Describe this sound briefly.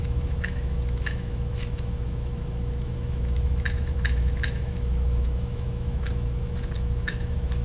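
Steady low electrical hum.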